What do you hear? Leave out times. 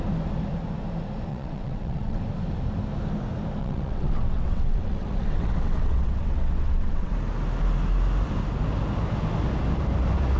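Car driving along a road: steady engine and tyre noise, with a heavier low rumble a couple of times.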